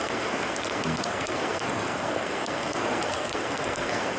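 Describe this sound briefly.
Footsteps on a rocky, leaf-littered forest trail, with irregular crunches and clicks over a faint steady rush of river water.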